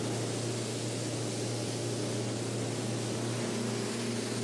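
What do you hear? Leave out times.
Gravity-feed compressed-air paint spray gun hissing steadily as base coat is sprayed, over a steady low hum.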